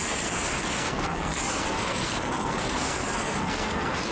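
Steady wind buffeting the microphone on a moving motorcycle, mixed with the motorcycle's running and road noise.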